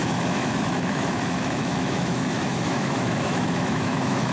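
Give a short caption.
Drag-racing engine idling loudly and steadily, holding one pitch with no revs.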